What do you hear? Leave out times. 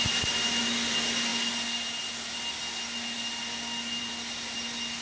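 A faint low hum.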